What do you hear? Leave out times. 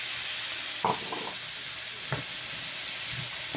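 Ground chicken, onions and black beans sizzling in a hot frying pan as the beans are poured in and stirred.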